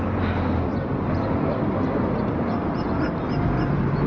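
Steady rushing outdoor noise, with a low engine hum for about the first second and short, high bird chirps scattered over it.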